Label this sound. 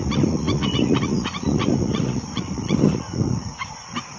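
stilt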